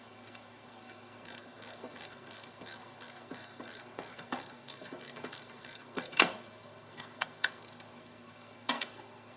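Ratchet wrench with a socket extension clicking in quick strokes, about three clicks a second, as it turns a bolt on a horn bracket. A single sharp metallic knock comes about six seconds in, the loudest sound, followed by a few scattered clicks.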